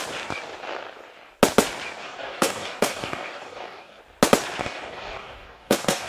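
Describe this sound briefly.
PT559 Neon firework battery going off shot after shot.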